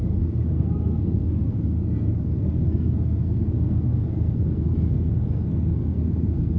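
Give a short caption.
Steady low rumble of a Boeing 737-800 in flight, heard inside the passenger cabin: the drone of its CFM56-7B turbofan engines mixed with airflow over the fuselage.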